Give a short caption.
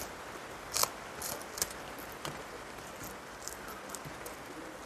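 Eating by hand from a steel plate: scattered small, sharp clicks and crackles as fingers work food on the plate, over a steady hiss.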